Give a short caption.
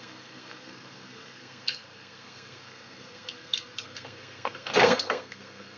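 Hand ratchet clicking in short runs, with small metal clinks, as the exhaust muffler mounting bolts are tightened.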